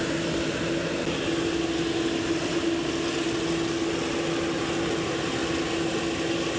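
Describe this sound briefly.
Jet airliner's turbofan engines running, a steady whine over a constant rushing noise.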